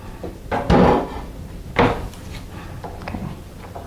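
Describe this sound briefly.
Four separate knocks of a kitchen knife on a cutting board as garlic cloves are crushed, chopped and peeled; the first is the loudest.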